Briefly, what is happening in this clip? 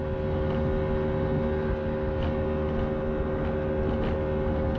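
A small boat's motor running at speed under way across open water, a steady engine drone.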